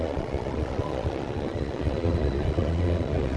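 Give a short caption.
Underground metro station ambience picked up while walking through a corridor: a steady low rumble and hum.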